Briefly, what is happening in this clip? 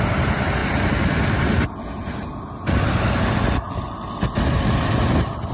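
Twin Suzuki 200 outboard motors running as the charter boat passes close by, under a steady rush of noise that dips briefly several times.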